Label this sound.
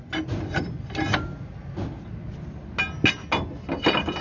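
hammer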